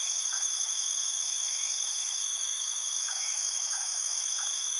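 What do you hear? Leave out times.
A chorus of crickets and other insects, a continuous high-pitched trill that holds steady throughout.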